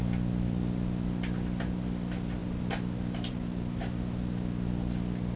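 Light plastic clicks and taps as a smoke detector head is twisted and snapped into its mounting base, a few faint clicks spread over the seconds, over a steady low electrical hum that is the loudest thing throughout.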